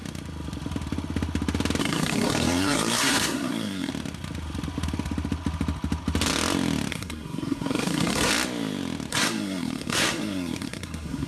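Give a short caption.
Kawasaki KLX140 four-stroke single-cylinder dirt bike engine idling and being blipped, its revs rising and falling several times, first through an FMF silencer.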